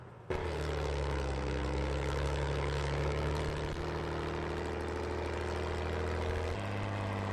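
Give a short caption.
Big diesel engine of an 8x8 trial truck running hard under load as the truck climbs a steep dirt slope, its pitch rising and falling a little with the throttle.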